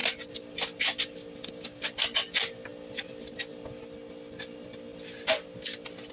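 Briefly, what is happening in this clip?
Seeds and pith being scraped out of halved bitter gourd with a spoon and fingers: scattered scrapes, clicks and light knocks on a plastic cutting board, over a faint steady hum.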